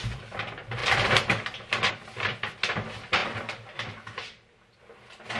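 Plastic grocery bags rustling and crinkling as items are handled and pulled out, in irregular bursts, with a short lull about four and a half seconds in and another burst near the end.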